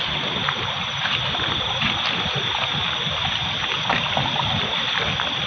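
Steady rush of a small, shallow rocky stream, with a thin steady high tone over it and a couple of faint splashes or knocks from wading.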